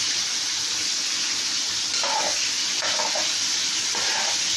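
Meat sautéing with garlic and onion in a metal pot, a steady sizzle, while a metal spoon stirs and scrapes the pot, with sharper scrapes about two, three and four seconds in.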